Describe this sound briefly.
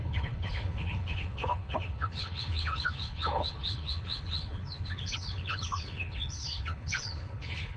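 Backyard hen and older chicks at a feeder, clucking and peeping, with many short high chirps and fast trills from birds in the background. A few sharp clicks stand out, and a steady low rumble runs underneath.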